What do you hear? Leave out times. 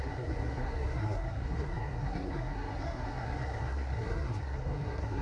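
Massey Ferguson MF50E backhoe's diesel engine running steadily as the machine works the gravel driveway.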